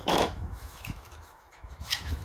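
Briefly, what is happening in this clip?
Throwing knives hitting a cardboard target.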